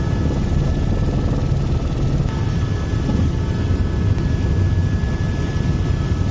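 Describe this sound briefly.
Helicopter running steadily, heard from aboard.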